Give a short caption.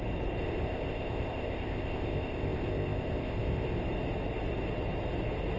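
Cabin noise of a Eurocopter AS365 N3 Dauphin helicopter in steady flight, heard from inside the cockpit: its twin turbine engines and rotor make a constant drone with several steady high-pitched whines on top.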